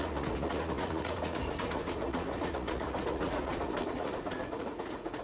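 A train rolling along the rails: a steady low engine hum under dense, irregular clattering, fading out near the end.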